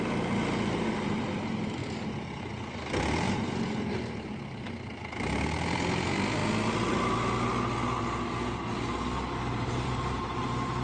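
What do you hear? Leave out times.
Mahindra 575 DI XP Plus tractor's four-cylinder diesel engine running steadily under load as it drives a rotavator tilling soil.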